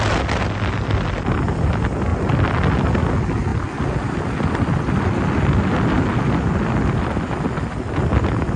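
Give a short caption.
Wind rushing over the microphone of a Bajaj Pulsar 220 motorcycle at highway speed, with the engine running steadily underneath.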